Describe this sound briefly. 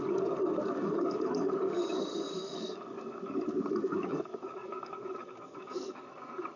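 Scuba diver breathing through a regulator underwater.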